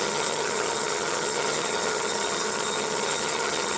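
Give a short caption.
Commercial laundry machines running: a loud, steady mechanical hum with several constant tones that holds evenly throughout.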